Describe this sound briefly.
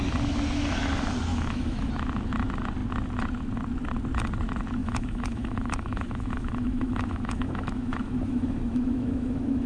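Steady low rumble of wind and road vibration picked up by a bicycle-mounted action camera while riding on a sealed road, with a constant hum and many small rattling ticks.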